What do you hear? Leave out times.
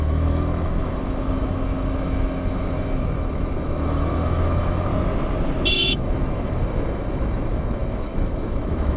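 Motorcycle ride on a Yamaha R15M: wind rumble on the mic over the running engine.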